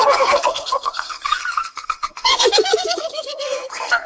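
A rapid, warbling gabble of bird-like calls made of quick falling notes, about ten a second, in two bursts; the second begins about two and a half seconds in.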